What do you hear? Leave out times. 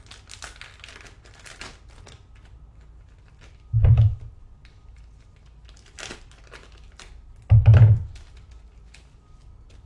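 Thin plastic packaging crinkling and crackling with small clicks as it is handled and cut open with a knife.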